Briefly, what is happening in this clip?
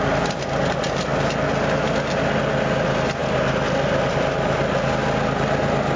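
Walker riding mower running steadily while mowing grass: a constant engine note with the cutting deck going, holding an even level throughout.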